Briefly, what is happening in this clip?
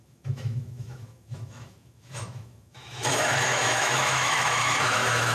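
A power cutting tool cutting through the old exhaust hangers: a few short bursts of noise.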